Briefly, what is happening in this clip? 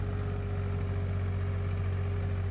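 Zetor 4712 tractor's three-cylinder diesel engine running steadily as the tractor drives along.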